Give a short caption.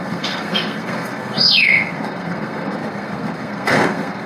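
Handling sounds at a kitchen sink as spaghetti is drained.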